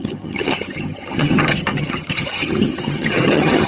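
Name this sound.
inflatable boat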